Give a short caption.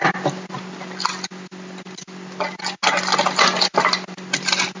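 Foil trading-card packs crinkling and a cardboard card box being handled, in irregular rustling bursts over a steady low hum.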